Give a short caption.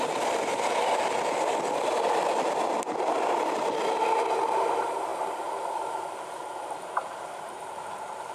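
A passenger train passing close by.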